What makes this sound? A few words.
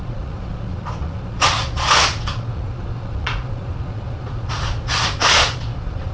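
impact driver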